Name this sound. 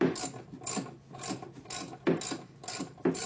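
ratchet wrench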